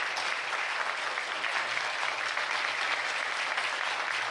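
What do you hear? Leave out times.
Audience applause: a roomful of people clapping steadily.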